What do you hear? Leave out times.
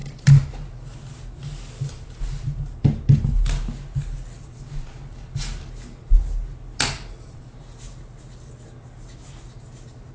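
A stack of baseball cards being flipped through by hand: irregular snaps and slaps of card stock against card stock, some much louder than others, over a steady low hum.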